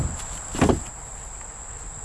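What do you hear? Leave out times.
Insects trilling in a steady high-pitched chorus, with several knocks and thumps over it.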